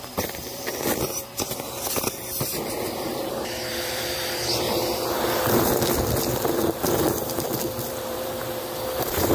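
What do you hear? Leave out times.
Vacuum cleaner running with a steady motor whine, its crevice tool sucking up a pile of confetti, sequins, beads and foam bits from carpet, the debris crackling and rattling up the wand in a constant stream of clicks.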